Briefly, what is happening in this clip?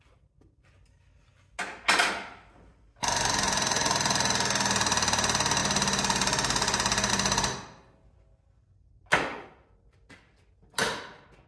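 Air-over-hydraulic pump running in two bursts, its air motor pumping rapidly.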